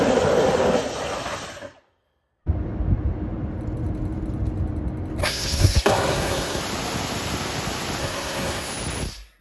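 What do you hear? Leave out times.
Small ethanol/gaseous-oxygen liquid-fuel rocket engine test firings: a loud, steady rushing hiss that starts and stops abruptly, three separate burns cut back to back.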